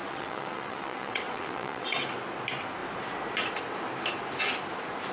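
A wooden spatula clacking against a frying pan, about six sharp knocks spread through the middle of the clip, over a steady background hiss.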